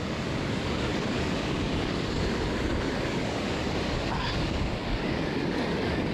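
Ocean surf washing onto the shore in a steady rush, with wind buffeting the microphone.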